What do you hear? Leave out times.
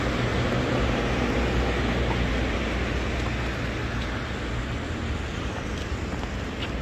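City street traffic: a continuous rush of vehicles passing.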